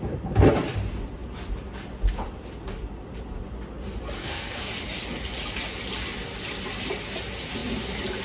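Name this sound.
water tap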